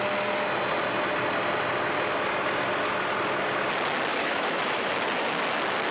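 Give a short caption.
Helicopter in flight heard from on board: a steady, dense noise of engine and rotor.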